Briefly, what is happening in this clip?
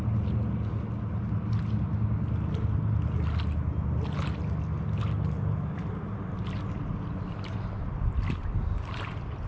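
Wind buffeting the microphone at a lake shore.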